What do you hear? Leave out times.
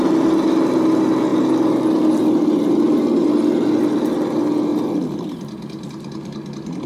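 Traxxas TRX-4 Defender RC crawler's electric motor and drivetrain whining as it crawls, the pitch rising and falling with the throttle.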